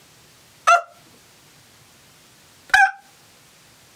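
Two short, high-pitched animal yips about two seconds apart, each starting sharply and cut off quickly.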